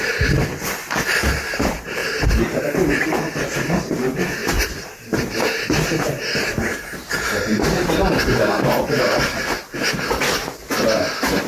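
Footsteps scuffing and crunching over a rubble and stone floor in an underground quarry gallery, with a person's heavy breathing and faint, low voices.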